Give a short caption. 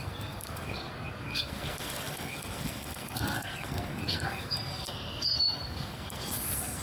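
Small birds chirping and calling over a low, steady rumble.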